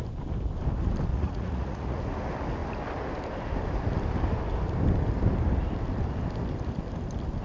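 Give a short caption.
Wind buffeting the microphone of a camera hanging beneath a high-altitude balloon in flight: a low, noisy rush that swells and eases several times.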